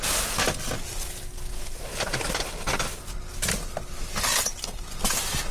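Hands rummaging through dumpster trash: plastic bags and wrappings rustling and crinkling, with clinks and clatter of glass and other small items, in irregular bursts. A faint steady hum runs underneath.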